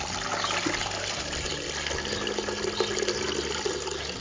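Red wine marinade pouring in a continuous stream from a tilted steel roasting pan through a strainer into a stainless steel stockpot.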